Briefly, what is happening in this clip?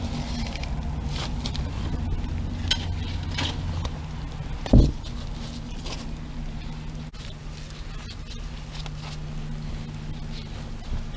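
Paper sheets being laid and handled over worm-bin bedding.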